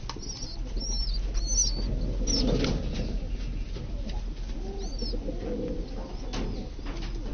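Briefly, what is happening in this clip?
Caged fancy pigeons cooing.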